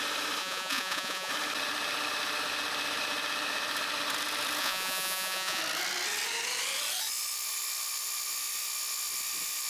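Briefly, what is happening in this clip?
Belt grinder running with an ash axe handle being shaped against its abrasive belt.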